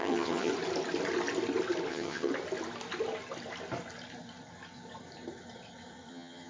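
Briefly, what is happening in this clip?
Toilet flushing.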